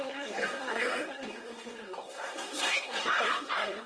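Several people talking at once, children's voices among the adults'; no one voice stands out.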